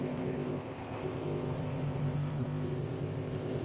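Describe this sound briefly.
Cub Cadet Ultima ZT1 50 zero-turn mower running steadily with its blades engaged, mulching and blowing dry leaves out of the side discharge.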